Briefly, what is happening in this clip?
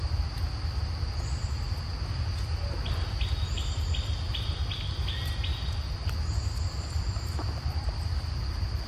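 Outdoor insect chorus: a steady high-pitched drone.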